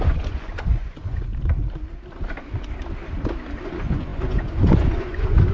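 Wind buffeting the microphone as a heavy low rumble, with scattered clicks and knocks. A faint wavering tone comes in around the middle.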